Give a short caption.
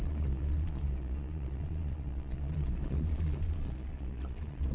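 Low, steady rumble of a car driving, heard from inside the cabin: road and engine noise.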